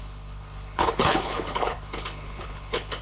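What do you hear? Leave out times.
Plastic miniature-kit sprues and their packaging being handled.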